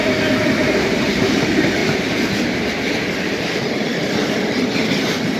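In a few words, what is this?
freight train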